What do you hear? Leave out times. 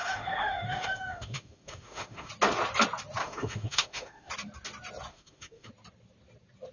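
Scattered clicks, knocks and rattles of a wire-mesh bird cage and a small wire transfer box being handled as small birds are moved from one into the other.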